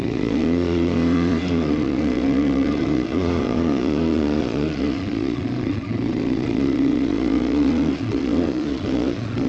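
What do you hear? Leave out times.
Honda CRF250F dirt bike's single-cylinder four-stroke engine running continuously, its pitch rising and falling as the throttle is opened and closed.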